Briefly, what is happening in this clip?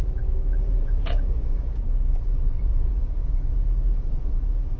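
Car driving in slow city traffic, heard from inside the cabin: a steady low rumble of engine and road.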